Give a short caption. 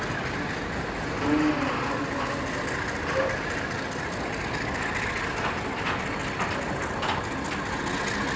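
Heritage passenger carriages rolling past on the track, a steady rumble of wheels on rail with a few sharp clicks.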